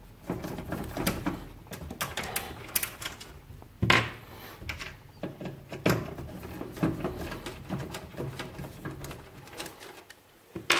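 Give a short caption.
Screwdriver working a screw out of a desktop PC case's metal expansion-slot bracket: irregular small clicks, scrapes and metal knocks.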